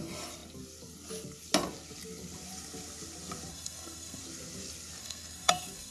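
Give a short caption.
Sugar-and-saffron syrup hitting hot ghee with fried nuts and flour, sizzling and bubbling steadily while a spatula stirs it. Three sharp metal clanks come through.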